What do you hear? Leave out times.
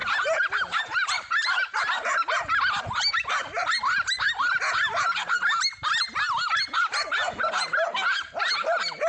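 Several dogs barking and yapping nonstop at a cornered lizard, a dense tangle of high, rapid, overlapping barks.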